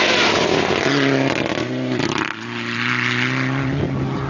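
Rally car's engine running hard as it splashes through a shallow ford, followed by a steady engine drone at constant pitch. The sound breaks off abruptly about two seconds in, and another steady engine drone follows.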